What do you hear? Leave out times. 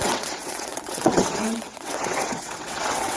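Plastic packaging and cellophane crinkling and rustling as it is handled and unwrapped, with many quick crackles.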